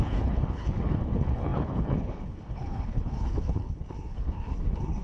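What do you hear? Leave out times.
Paraglider's flight variometer beeping in short repeated tones whose pitch wanders up and down, the beeps signalling that the glider is climbing in lift. Heavy wind rush on the microphone runs underneath.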